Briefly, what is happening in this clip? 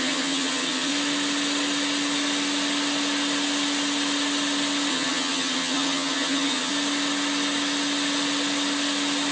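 Portable hand-held laser cleaner running with a steady hum and hiss while it strips the oxide layer from an old English penny.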